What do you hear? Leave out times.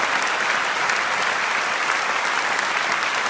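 Concert audience applauding steadily.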